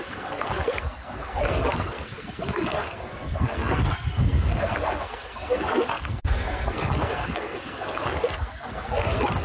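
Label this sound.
wading footsteps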